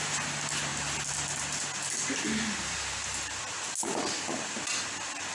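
Electric desk fan running with a steady rush of air and a low hum. A few short sharp sounds come about three and a half and four and a half seconds in.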